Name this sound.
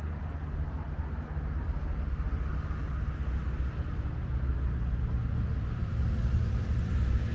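engine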